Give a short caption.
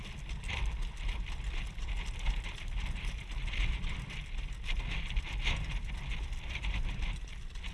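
Wind rumbling on the microphone of a sulky-mounted camera while a harness horse jogs ahead, with its hooves and the sulky wheels on the dirt track underneath.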